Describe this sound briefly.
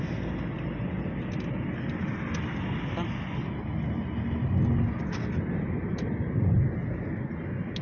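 Steady road noise inside a car cabin at highway speed: a low rumble of tyres and wind.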